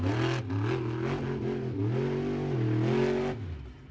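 Monster truck engine revving hard, its pitch rising and falling several times in quick succession, then dropping away about three and a half seconds in.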